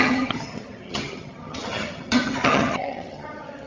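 A spatula scraping and knocking inside a stainless steel pot of tomato sauce as the sauce is stirred: four short scrapes in a few seconds.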